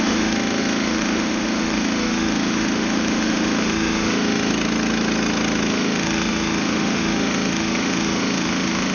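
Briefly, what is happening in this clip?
A portable bandsaw mill's small gasoline engine running.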